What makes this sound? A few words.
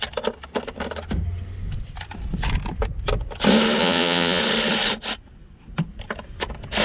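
power tool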